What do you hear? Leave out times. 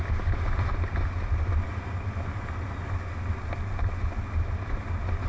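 Wind noise on a helmet-mounted camera's microphone over the rumble and rattle of a mountain bike riding fast down a rough dirt trail, with scattered knocks from bumps.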